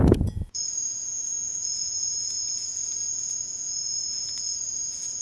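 Night insects trilling steadily on two high pitches, one held constant and the other coming and going. A loud rushing noise cuts off abruptly under half a second in.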